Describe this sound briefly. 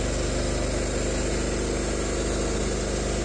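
Portable circular sawmill running steadily at speed, its engine-driven blade cutting along the length of a tulip poplar log.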